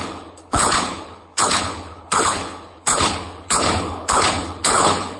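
Eight pistol shots fired at a steady pace, roughly one every three-quarters of a second, each shot trailing off in an echo.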